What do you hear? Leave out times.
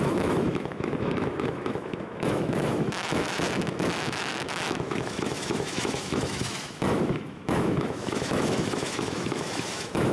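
A 144-shot firework cake firing in rapid succession.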